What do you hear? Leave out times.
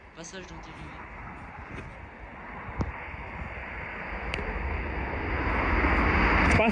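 A TGV high-speed train passing straight through the station at speed.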